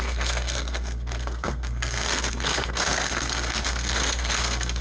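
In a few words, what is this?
paper sleeve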